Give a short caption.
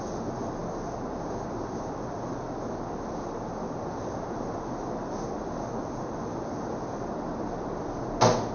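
Steady high-pitched background hiss with no clear rhythm.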